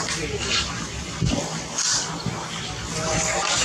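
Baby macaque suckling at its mother's nipple: a few soft wet smacks and clicks, with a brief faint squeak near the end.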